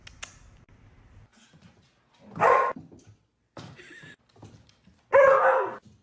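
A dog barks loudly twice, about two and a half seconds in and again near the end, with fainter noises between.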